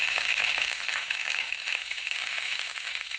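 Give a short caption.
Chopped garlic sizzling in hot oil in a metal kadai, a steady hiss full of small pops.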